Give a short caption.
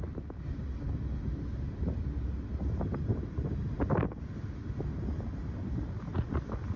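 Wind buffeting the microphone over the steady low rumble of a passing train, with scattered clicks and knocks throughout.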